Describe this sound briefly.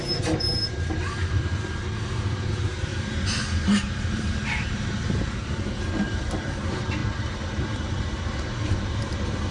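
Passenger lift in use.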